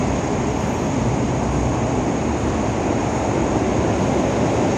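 Steady rumble and hiss of a railway station platform's background noise, slowly growing a little louder.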